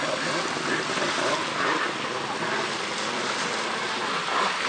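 Stand-up jet ski running across the water, a steady rush of engine and spray mixed with wind on the microphone.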